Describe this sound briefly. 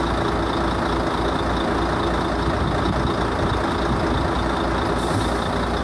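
Mercedes-Benz Actros truck's diesel engine running steadily at idle.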